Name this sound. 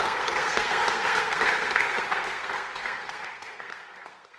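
applause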